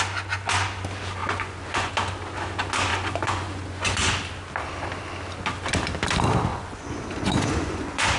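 Irregular light clicks and knocks of small metal parts being handled: the brass throttle valves being worked out of the throttle shafts of a Rochester 4-Jet carburetor's cast throttle body, one after another.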